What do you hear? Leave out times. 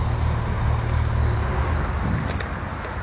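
Road traffic going by.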